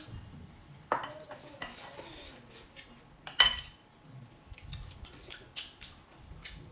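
Chopsticks clicking against ceramic bowls and plates during a meal, in scattered light knocks. The loudest sound is a single sharp clink with a short ring about three and a half seconds in, as a drinking glass is set down on the table.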